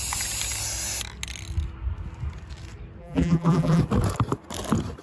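Aerosol can of Rust-Oleum metallic gold spray paint hissing in one steady burst that stops about a second in. A few seconds later comes a quick cluster of knocks and rattles from handling.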